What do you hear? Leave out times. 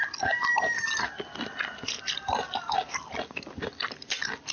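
Biting into and chewing raw rabbit-ear (prickly pear) cactus pad: repeated crisp, crackly crunches and wet chewing.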